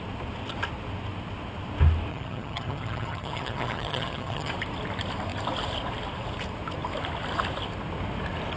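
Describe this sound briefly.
Kayak being paddled on open river water.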